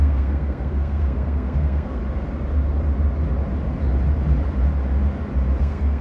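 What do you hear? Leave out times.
Moscow metro train running through a tunnel, heard from inside the passenger car: a steady rumble of wheels and running gear over a deep drone.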